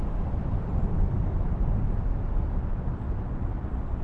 Norwich Southern Bypass, Norwich, UK - Underneath A47 Roadbridge (nearer centre)
Recorded with a Zoom H1n with 2 Clippy EM272 mics arranged in spaced AB.
East of England, England, United Kingdom, June 2021